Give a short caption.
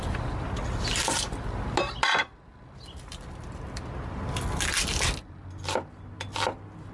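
Cleaver slicing a red onion on a wooden cutting board: about seven sharp, irregularly spaced knocks of the blade striking the board.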